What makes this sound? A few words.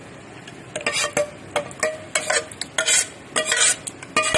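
spoon on pot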